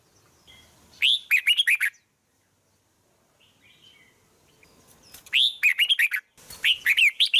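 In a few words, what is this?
bulbul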